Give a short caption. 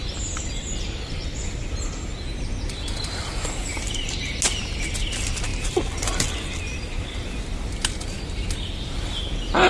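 Live decoy hen duck quacking in single, spaced-out quacks, about seven of them, the way a spring decoy hen calls to draw in drakes. A few sharp clicks come in between.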